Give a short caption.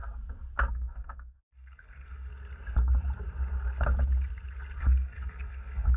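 A Fluidesign single scull on the water: a constant low rumble against the deck-mounted camera, with water washing along the hull and scattered sharp knocks of oars and riggers.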